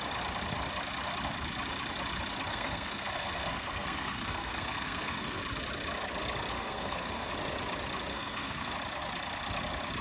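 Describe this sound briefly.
Drill rig's diesel engine running steadily, with two short bursts of louder clatter from the rig.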